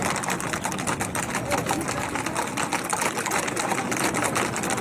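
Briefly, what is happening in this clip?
Hooves of several shod gaited horses clattering on a paved road in a fast, dense patter.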